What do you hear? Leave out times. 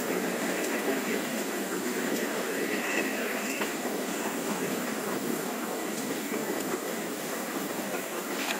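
Express passenger train running on the rails, heard from on board: a steady rumble and hiss of wheels on track with a few faint clicks, slowly getting quieter.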